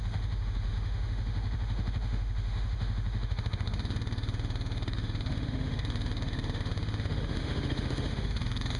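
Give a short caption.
Engine of a quad ATV fitted with rubber track units, running steadily as it pulls through a shallow creek and up the bank.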